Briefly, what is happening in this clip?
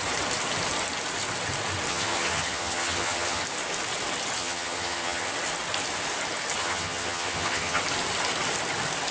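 Steady rain falling during a thunderstorm.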